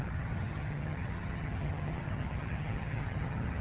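Steady rumbling noise of a cart's wheels rolling over asphalt.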